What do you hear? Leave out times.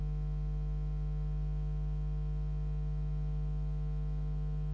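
Steady electrical mains hum with a ladder of fainter higher overtones, unchanging throughout, on an old broadcast soundtrack with no other sound.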